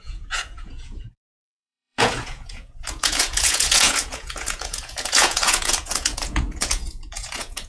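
Wrapper of a 2022 Prism football card pack being crinkled and torn open, with the cards handled, close up. Dense rustling and clicking starts after a brief silence about one and a half seconds in.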